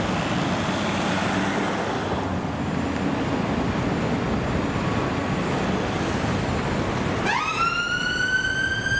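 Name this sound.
siren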